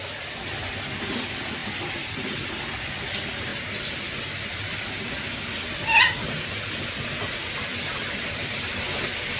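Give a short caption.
Otter giving three short, high chirping calls over a steady hiss of water.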